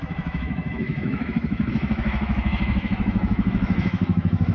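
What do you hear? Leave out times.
Boeing CH-47 Chinook tandem-rotor helicopter flying past.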